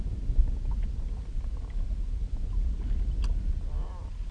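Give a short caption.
Steady low rumble of wind and small waves around a kayak on open sea.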